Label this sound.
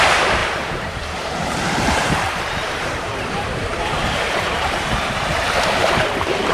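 waves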